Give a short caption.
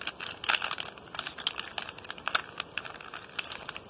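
A 3x3 Rubik's cube being twisted by hand: faint, irregular plastic clicks and rattles as its layers turn.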